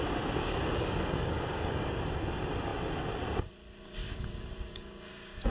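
Flamethrower firing a stream of burning fuel, a loud, steady rushing roar that stops abruptly about three seconds in. A quieter stretch follows, then a sharp knock, and a softer rushing noise comes back near the end.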